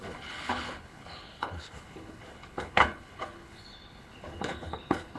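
Scattered knocks, clicks and light clatter of camp cooking gear being handled and set out on a low table. The sharpest knock comes about three seconds in.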